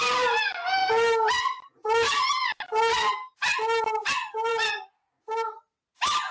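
Giant Alaskan malamute howling in a string of short, wavering calls, each half a second to a second long with brief breaks, the pitch bending up and down within each call.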